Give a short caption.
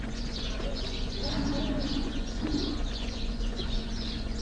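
A chorus of many small birds chirping without a break.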